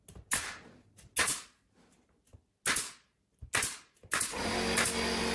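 Pneumatic nail gun firing nails into wooden trim: several sharp cracks about a second apart. A steady hum starts about four seconds in.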